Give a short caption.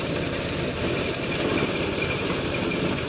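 Maize sheller driven by a small stationary engine, running steadily with an even mechanical drone.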